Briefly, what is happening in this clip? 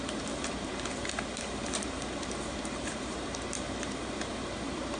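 Hands handling kitchen items and packaging: scattered light clicks and crinkles.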